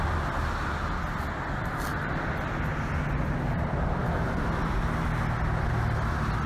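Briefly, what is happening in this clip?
Steady road traffic noise.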